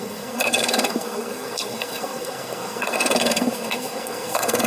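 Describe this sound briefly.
Scattered small clicks and ticks with brief rustling: a precision screwdriver and fingers working the tiny screws and metal shield plates of an opened smartphone.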